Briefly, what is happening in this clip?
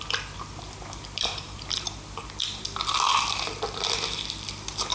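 Close-up eating: crunchy fried chicken bitten and chewed open-mouthed, a string of short crackles and wet mouth clicks.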